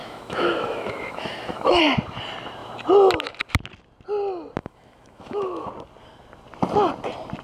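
A person breathing hard from the effort of walking uphill under a heavy load. The exhales come about once a second, many of them voiced as short groans that fall in pitch. A few sharp clicks are heard near the middle.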